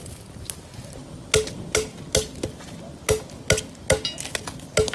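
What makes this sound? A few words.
knife chopping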